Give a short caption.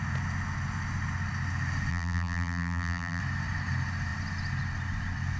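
Massey Ferguson 6465 tractor running a Vicon RF 2235 round baler while baling silage: a steady low engine hum with a fainter whine above it.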